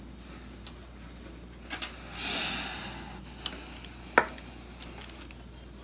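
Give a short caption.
Small clicks, taps and a brief scrape from a precision screwdriver and tiny metal parts being worked on an iPhone 6s screen assembly.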